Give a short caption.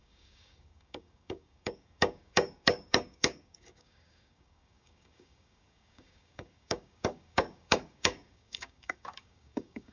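Claw hammer driving a wood chisel into a softwood beam, knocking out the waste between saw kerfs to cut a notch.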